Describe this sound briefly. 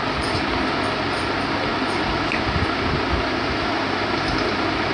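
Ceiling fan running with a steady whoosh, with light knocks and clicks from a phone being handled.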